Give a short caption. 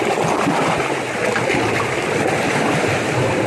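Shallow seawater washing and lapping against a rocky reef shore.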